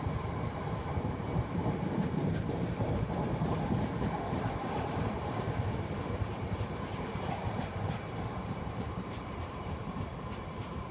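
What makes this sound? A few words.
freight train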